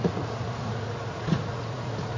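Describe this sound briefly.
Light irregular clicks and taps from an ECU circuit board and its plastic connector housing being handled and turned over on a workbench, over a steady low hum.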